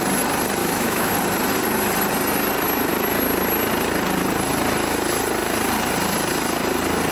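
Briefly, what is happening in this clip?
Airbus EC135 trauma helicopter running on the ground.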